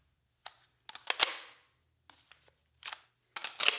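A few sharp plastic clicks and knocks from handling a Makita 18-volt cordless drill and its slide-on battery. The loudest comes a little over a second in, with a brief ring after it, fitting the battery latching back into place; another loud click comes near the end.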